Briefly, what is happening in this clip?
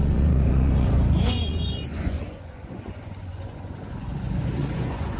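A motorcycle engine running under way with road and wind noise.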